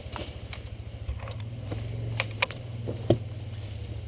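ATV engine idling steadily, with a few sharp clicks and knocks about halfway through.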